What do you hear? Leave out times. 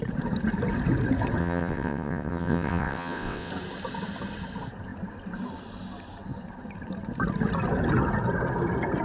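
Scuba diver breathing through a regulator underwater: a short hissing inhale.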